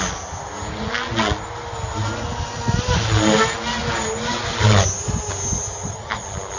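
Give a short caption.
JR Forza 450 electric RC helicopter with EDGE 353 mm rotor blades in flight.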